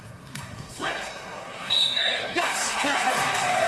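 Basketball bouncing on a hardwood gym floor, with short sneaker squeaks, then loud shouting voices from about two and a half seconds in, all echoing in the gym.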